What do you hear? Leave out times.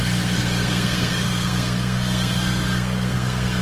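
Diesel engine of a Kubota tracked rice combine harvester running steadily as it drives along a dirt track.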